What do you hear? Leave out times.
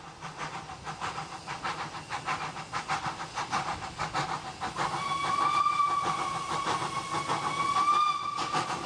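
Steam locomotive approaching and passing with a train, its rapid exhaust beats growing louder.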